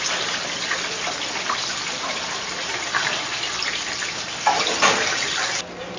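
Hot oil sizzling and crackling in a deep fryer around a batch of breaded chicken drumsticks in a wire skimmer, with a couple of sharper clatters near the end before the sizzle cuts off abruptly.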